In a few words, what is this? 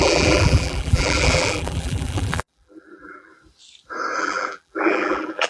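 breathing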